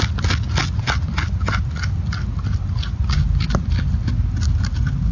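A piece of flint scraping charred wood and charcoal out of a burn bowl hollowed into a hardwood stump: a quick, irregular run of small scratchy, crunching clicks, about four a second.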